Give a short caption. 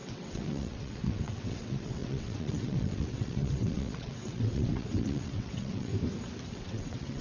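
Thunder rumbling.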